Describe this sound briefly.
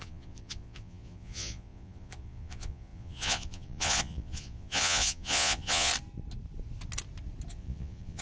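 Milwaukee impact wrench running a wheel lock onto a lug stud.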